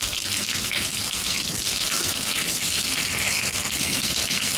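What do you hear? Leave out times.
Tap water running steadily from a wall faucet and splashing onto a wrist and a wristwatch, a continuous hiss.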